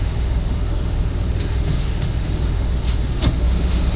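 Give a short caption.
Steady low rumble of a car heard from inside the cabin.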